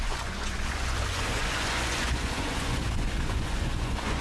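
A vehicle running steadily with a low engine hum, with wind noise over it.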